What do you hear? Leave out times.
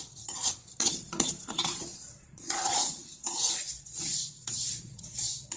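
Steel spoon scraping and stirring vermicelli roasting in ghee in a metal pan.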